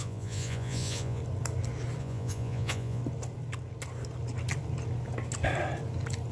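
Someone eating: small clicks and smacks of chewing, and a metal spoon scooping rice and dipping into an aluminium pot of braised fish, over a low steady hum.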